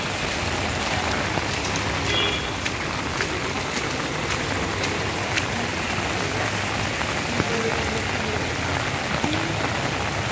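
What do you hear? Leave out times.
Steady rain falling onto a waterlogged road and puddles.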